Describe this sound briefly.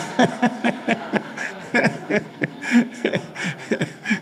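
Congregation laughing at a joke.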